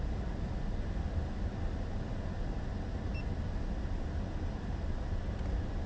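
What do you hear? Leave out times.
Steady low rumble of the Airbus A380 flight deck in flight, the hiss of airflow and air conditioning.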